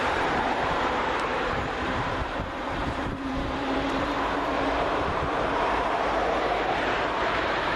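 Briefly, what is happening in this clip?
Two coupled Class 321 electric multiple units pulling away from a station stop.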